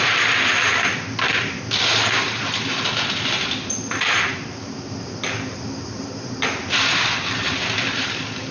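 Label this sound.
tray rustling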